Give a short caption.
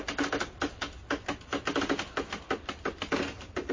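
Absima Sherpa RC scale crawler making rapid, irregular clicking and clattering as its tyres and chassis knock on wooden boards while it crawls off a sloped board onto a plank ledge.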